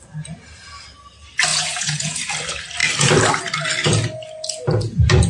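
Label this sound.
water pouring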